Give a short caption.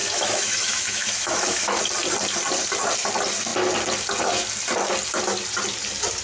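Chicken pieces sizzling in hot oil in a metal pan, with a steady hiss.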